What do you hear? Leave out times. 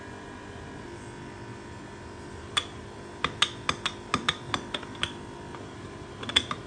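Wooden rolling pin clacking against a marble countertop as dough is rolled out flat.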